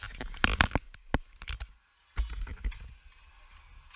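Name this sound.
zipline gear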